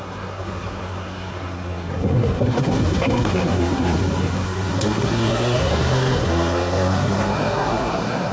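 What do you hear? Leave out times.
Diesel locomotive engines running as a double-stack container train approaches.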